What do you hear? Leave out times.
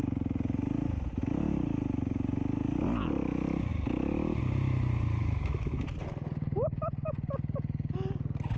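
A Yamaha YZ250F dirt bike's single-cylinder four-stroke engine, heard from on the bike while riding, its revs rising and falling continually through the gears.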